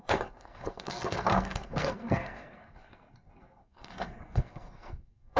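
Clear plastic polybag crinkling and crackling in irregular bursts as it is pulled free of a cardboard box insert, with a louder sharp noise near the end.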